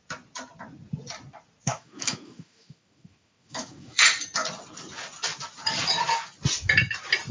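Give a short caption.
Metal clicks and clanks of a woodturning lathe's scroll chuck being worked with its T-handle key, with the wooden blank knocking against the chuck's O'Donnell jaws. It starts with a few small clicks.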